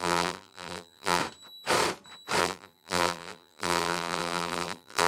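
Cordless drill cutting a half-inch high-speed-steel bit through thick steel bar stock, run in short bursts about every two-thirds of a second while the speed is being controlled, then a longer steady run near the end.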